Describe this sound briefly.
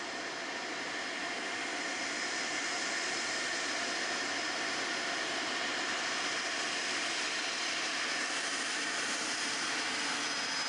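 The two rear-mounted General Electric CF34 turbofan engines of a Bombardier CRJ200 regional jet running, a high steady whine over a rushing noise, growing steadily louder as the jet comes closer and moves onto the runway.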